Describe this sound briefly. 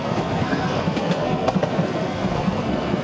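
Narrow-gauge steam train running, heard from an open wagon: a steady rumble and clatter of wheels on the track.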